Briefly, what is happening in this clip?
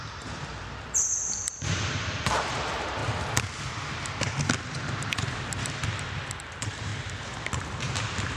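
Basketball bouncing on a hardwood gym floor again and again, with short high-pitched squeaks of sneakers on the court in between.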